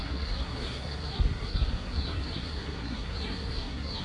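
Small bird chirping over and over, each chirp short and falling in pitch, about three a second, over a steady low rumble.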